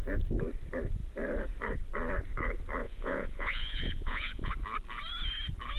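Feral hogs grunting in rapid short bursts, with two brief high squeals about four and five and a half seconds in.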